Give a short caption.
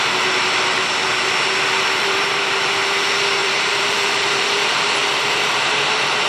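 Boeing 737-400's CFM56-3 jet engines running at taxi power: a steady, loud rush with a whine.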